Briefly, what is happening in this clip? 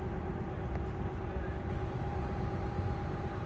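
Electric bus traction motor giving a steady two-note whine at constant speed, over the low rumble of road and body noise heard inside the passenger cabin.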